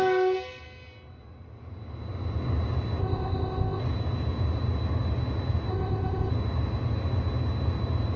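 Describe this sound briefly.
A Pakistan Railways GEU-40 diesel-electric locomotive pulling out with its train.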